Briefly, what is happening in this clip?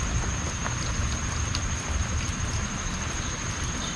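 Steady heavy rain falling on a lawn, hedges and trees, with scattered close drips ticking, over a constant high-pitched whine.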